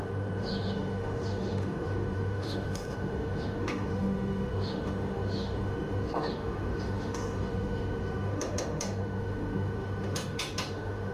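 Spoon stirring milk in a stainless steel pot, clinking against the pot now and then: the loudest clink about six and a half seconds in, then quick runs of knocks around nine and eleven seconds. A steady hum runs underneath.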